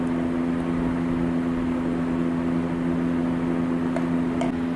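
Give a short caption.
Handling of a glass food container and its snap-lock plastic lid: a few light ticks.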